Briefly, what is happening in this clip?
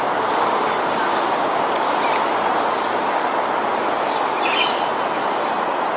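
Crickets and other insects trilling in a continuous high-pitched drone over a steady background hum, with a few faint bird chirps.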